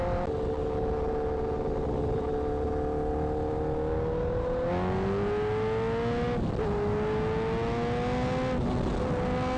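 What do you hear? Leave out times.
Honda CBR1000RR superbike's inline-four engine accelerating hard through the gears.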